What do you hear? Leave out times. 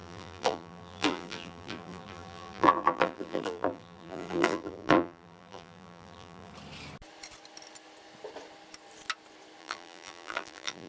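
Irregular knocks and clatter of timber and hand tools being moved and set down on a wooden workbench.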